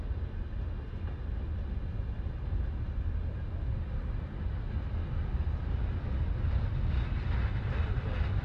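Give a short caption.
Loaded freight train of gypsum box wagons rolling steadily past: a continuous low rumble of wagon wheels on the rails.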